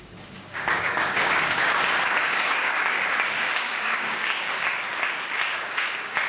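Audience applauding, breaking out about a second in and then keeping on steadily as a dense clatter of many hands clapping.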